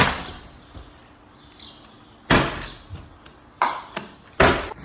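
Plastic water bottles flipped and landing on a wooden tabletop: three sharp thuds about two seconds apart, with a couple of lighter knocks between the last two.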